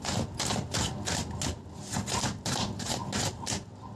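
A deck of tarot cards being shuffled by hand, a quick irregular run of about a dozen crisp card slaps and snaps, roughly three a second, stopping just before the end.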